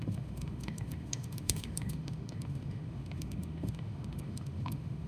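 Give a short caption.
A wooden stirring stick clicking and scraping against the sides of a ceramic bowl as a wet glitter-glue slime mixture is stirred.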